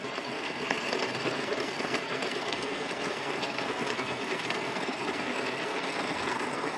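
Milling machine's face mill cutting across the deck of an aluminium cylinder head, a steady, even machining noise that stops abruptly near the end. The cutter is skimming the head flat after it was overheated, on a pass taking off about a tenth of a millimetre.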